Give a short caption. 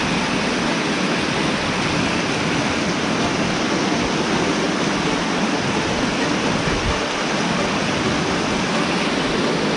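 Shallow creek water rushing over flat rock ledges: a steady rushing noise that barely changes.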